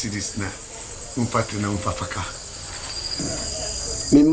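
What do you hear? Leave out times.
Crickets chirping steadily in a high, even trill.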